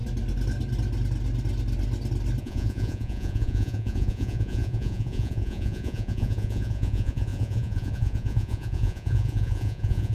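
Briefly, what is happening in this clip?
Ford 5.0 (302) small-block V8s in Fox-body Mustangs idling at the tailpipe, one car after another, each with a steady, pulsing low exhaust rumble.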